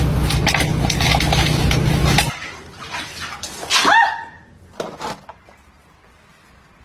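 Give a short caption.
Steady low rumble of a car's interior while driving.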